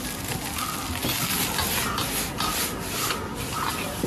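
Metal ladle scraping and stirring in a wok as rice noodles and bean sprouts are stir-fried, over a steady sizzle, with scattered sharp knocks of the ladle on the wok.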